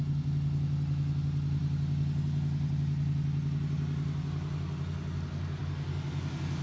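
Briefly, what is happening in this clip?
1965 Ford Mustang's engine idling steadily at an even pitch.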